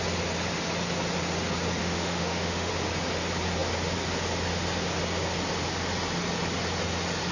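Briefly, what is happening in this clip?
Steady outdoor noise: an even hiss with a low, steady hum underneath.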